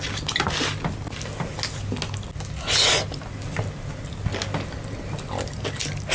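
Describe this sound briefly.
Close-miked mukbang eating sounds: soft wet mouth clicks and chewing.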